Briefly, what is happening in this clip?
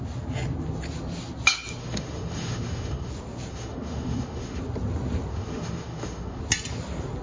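Cloth rag rubbing and wiping over a sheet-metal furnace inducer motor mounting plate, a steady scrubbing.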